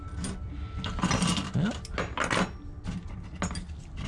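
Small steel nuts and washers clinking and rattling in a metal mesh parts tray as gloved fingers sort through them for flat washers. The clinks come in a few short clusters, loudest about one and a half seconds in and again about two and a half seconds in.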